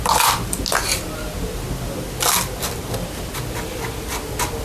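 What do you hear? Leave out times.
Scattered light clicks and taps, about a dozen at irregular intervals, of a metal spoon knocking against thin disposable plastic shot glasses as crushed digestive biscuit crumbs are spooned in.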